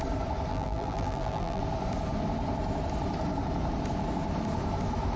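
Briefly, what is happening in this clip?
GPX Legend Gentleman 200 motorcycle's single-cylinder engine running steadily while riding through city traffic.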